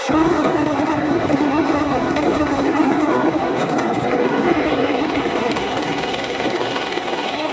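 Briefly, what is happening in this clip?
Trim router in a Beall threader jig running with a steady high whine while a wooden dowel is fed through it to cut a thread.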